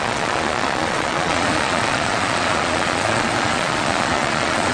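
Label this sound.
stream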